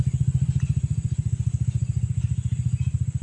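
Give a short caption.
An engine running with a steady, rapid low throb, slowly fading.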